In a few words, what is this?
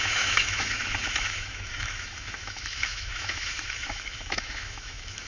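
snow carving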